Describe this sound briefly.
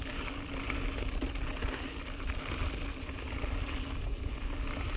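YT Jeffsy full-suspension mountain bike riding over a dry, rocky dirt trail: continuous tyre crunch and rumble with frequent clicks and knocks from the chain and frame rattling over stones, and wind on the microphone.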